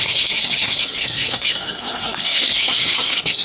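Steady, high insect chorus, crickets or cicadas buzzing together, with a few faint rustles and clicks from handling in the grass at the water's edge.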